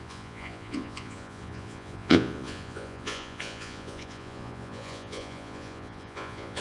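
Small metal parts clicking and tapping as the shaft, rotors and locating pins of a motorcycle oil pump are handled and fitted into its aluminium housing, with one louder knock about two seconds in.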